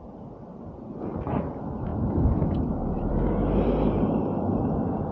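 Low, muffled rumble of wind and road noise from a motorcycle on the move, quiet at first and growing louder about a second in.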